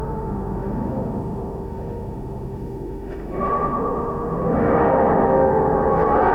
Soundscapes > Other
Text-AeoBert-Pad-07
strings, dischordant, swells, wind